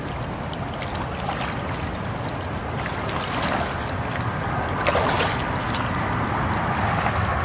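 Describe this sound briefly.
Shallow stream water sloshing and splashing around bare legs as a person wades through it, over the steady sound of the running stream. Several sharper splashes stand out.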